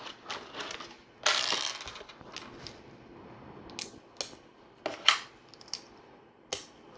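Small plastic LEGO pieces being handled and pressed together: a rustle about a second in, then a scatter of sharp single clicks as the parts snap into place.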